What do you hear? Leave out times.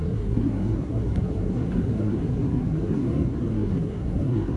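Steady low roar inside a passenger airplane's cabin as it descends to land: engine and airflow noise, even and unbroken.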